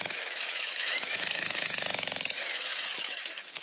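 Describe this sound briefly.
VEVOR 110-volt electric demolition hammer pounding its bit into hard rock with rapid, steady blows.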